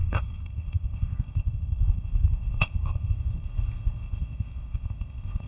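Scissors cutting through a rubber football bladder, with a few sharp snips, the loudest about two and a half seconds in, over a steady low background rumble.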